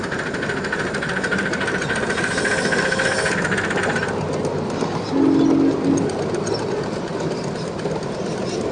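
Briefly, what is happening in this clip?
Ride-on miniature steam locomotive 5717 running with its passenger train, growing louder as it approaches.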